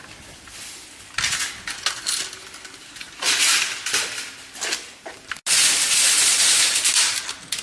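Clicks and metallic rattles from a shopping trolley's coin lock and chain as a house key is worked in the coin slot and the lock is handled. The clicks are scattered at first; about two-thirds of the way in, a denser stretch of clatter and handling noise begins.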